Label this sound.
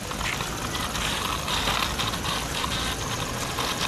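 toy truck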